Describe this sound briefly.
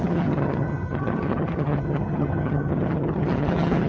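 Heavy wind buffeting on a phone microphone filmed from a moving vehicle, mixed with road noise.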